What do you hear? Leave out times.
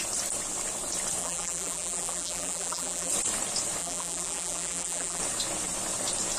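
Poha vadas (flattened-rice fritters) deep-frying in hot oil in a kadai: a steady sizzle with many small pops and crackles.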